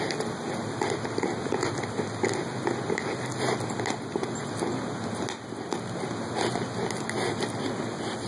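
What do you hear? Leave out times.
Caucasian Ovcharka puppy gnawing on a bully stick (pizzle): soft chewing with scattered sharp clicks of teeth on the stick.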